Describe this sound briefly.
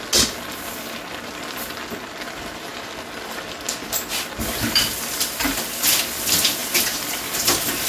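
Chow mein and its thickening sauce sizzling in a wok.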